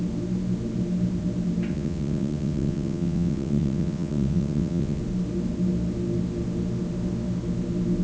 Room Tone Toilet
Room tone of a small toilet, with ventilation system and light on, very reverberant, rather creepy.
Creepy, Home, House, Indoors, Resonance, Roomtone, Toilet, Ventilation